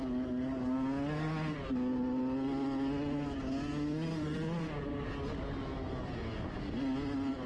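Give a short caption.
Off-road motorcycle engine running under way and revving.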